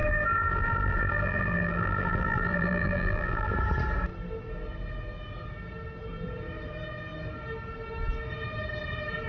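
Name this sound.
siren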